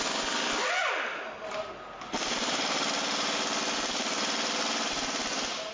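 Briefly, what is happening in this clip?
Impact wrench hammering on a car's wheel lug nuts in three bursts.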